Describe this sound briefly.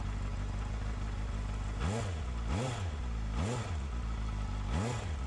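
Benda LFC700's four-cylinder engine idling.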